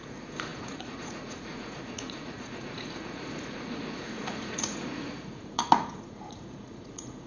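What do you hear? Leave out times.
Close-miked biting and chewing of dry, crumbly edible clay (Turkestan clay) coated with a clay cream: sharp, crisp crunches at irregular intervals.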